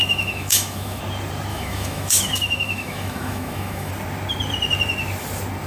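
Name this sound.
bird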